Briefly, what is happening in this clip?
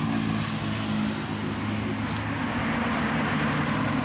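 A motor vehicle passing along the road.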